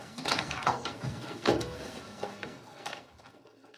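A few sharp knocks and bumps of people moving about a room, fading out toward the end.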